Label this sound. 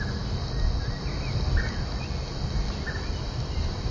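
bird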